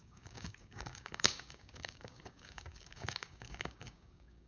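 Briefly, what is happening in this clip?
A cat chewing and biting on a crinkly foil-lined (Mylar) pretzel bag, making clusters of crackling and crinkling.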